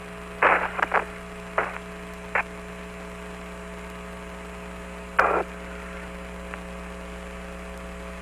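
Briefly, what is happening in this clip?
Open Apollo 15 air-to-ground radio channel: a steady hum with faint static that starts after a moment of silence.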